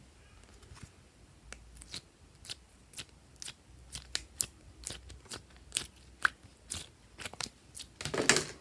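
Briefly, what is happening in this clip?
Purple slime being pried out of a plastic ice-cube tray and squeezed by hand.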